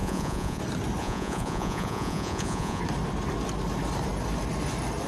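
Railway platform ambience: steady background noise with scattered footsteps and light clicks, such as rolling luggage, as passengers walk past a parked high-speed train.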